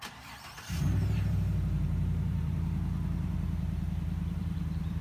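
2016 Chevrolet Silverado pickup's engine starting with a short crank after a click, catching about half a second in and settling into a steady, loud idle.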